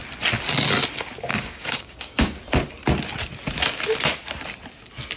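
Duct-taped cardboard gift packaging being wrestled open by hand: irregular sharp knocks and thuds, with longer stretches of rustling and tearing about a second in and again near four seconds.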